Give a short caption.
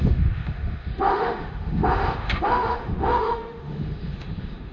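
A dog barking in two runs of about four short barks each, with a steady low rumble underneath.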